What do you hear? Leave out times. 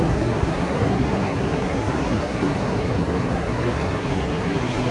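Ocean surf breaking and washing up a flat sandy beach.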